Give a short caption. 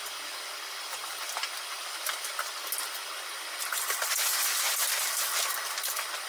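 Wooden chopsticks clicking and tapping against a frying pan and a metal bento box.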